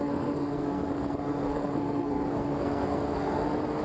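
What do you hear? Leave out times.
Electric motor and propeller of an E-flite Carbon-Z Yak 54 RC plane whining as the throttle changes.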